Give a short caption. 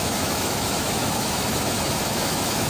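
Steady rushing of water over the small ledge cascades of Whitaker Falls.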